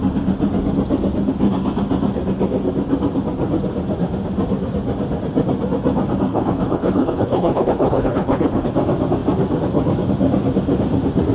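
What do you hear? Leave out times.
Small steam tank locomotive hauling coaches, its running sound and wheel noise on the track growing steadily louder as it draws closer.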